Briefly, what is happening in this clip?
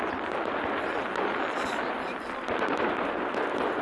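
Fireworks crackling: a dense, continuous run of rapid small pops.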